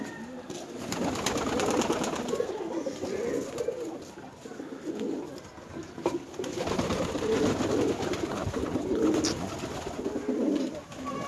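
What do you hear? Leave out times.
Domestic fancy pigeons cooing continuously, a low warbling murmur from several birds. A few stretches of rustling noise come and go over it.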